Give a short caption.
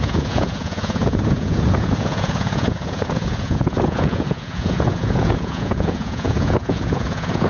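Large coastguard rescue helicopter's rotors and engines running loud and steady as it settles from a low hover onto the ground, with rotor downwash buffeting the microphone.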